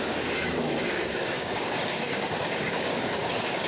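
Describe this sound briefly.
Indian Railways WAP-4 electric locomotive sounding its horn in three long blasts as it approaches.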